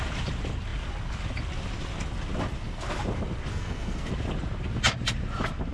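Steady low rumble of wind buffeting the microphone aboard a small fishing boat, with three quick sharp knocks about five seconds in.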